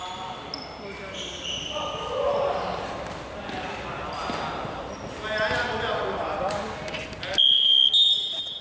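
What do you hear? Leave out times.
Indoor basketball game echoing in a large sports hall: players' voices and shouts over the ball bouncing on the wooden court.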